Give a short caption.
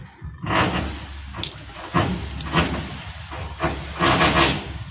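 Water draining out of the open end of a grey plastic pipe and splashing on a metal roof, over a low steady rumble, with the splashing swelling louder in a few bursts. The line is being emptied to replace a faulty one-way check valve on a solar water heater.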